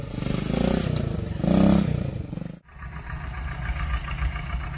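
Motor vehicle engine revving loudly for a couple of seconds. After an abrupt cut, an engine runs more steadily with a low rumble.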